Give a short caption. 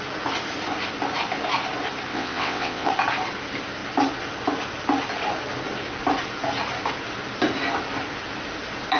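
Cooked toor dal being mashed with a steel tumbler in a pressure cooker: squelching and irregular knocks of metal on the pot.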